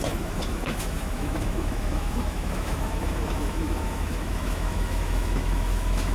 Houilles, France - Train in Houilles station
The train in the Houilles station, going to Paris Saint-Lazare.